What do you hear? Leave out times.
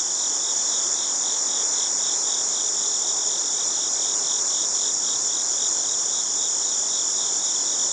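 Chorus of singing insects: a steady, high, shrill tone over a fast-pulsing lower trill, both unbroken.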